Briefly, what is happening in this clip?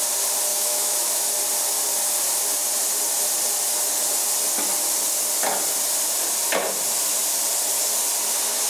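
Steady hiss of a water spray rinsing the detergent off a metal part in a wire basket.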